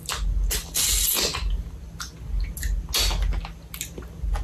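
Close-miked eating sounds: wet chewing and lip smacks on sauced shellfish, heard as a string of short irregular clicks. There is a longer squishy smear about a second in and another near three seconds.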